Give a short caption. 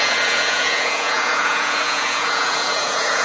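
Handheld hair dryer running steadily, blowing wet fluid acrylic paint across a canvas in a Dutch pour.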